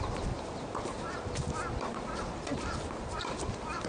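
Tennis rally on a hard court: sharp pops of the ball coming off the racket strings and bouncing on the court, about one a second.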